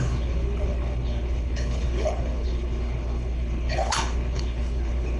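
A phone being fitted to its holder: one sharp click a little past halfway. Under it runs a steady low hum, and a short falling squeal comes near the start.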